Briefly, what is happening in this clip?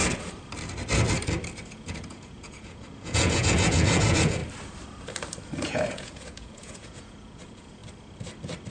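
Hand drywall jab saw sawing through drywall in short bursts of quick back-and-forth strokes, with brief pauses between bursts, as small notches are cut at the sides of an electrical box opening.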